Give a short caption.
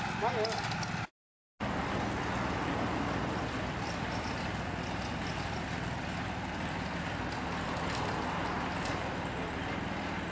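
Small walk-behind rotary tiller's engine running as it churns loose soil.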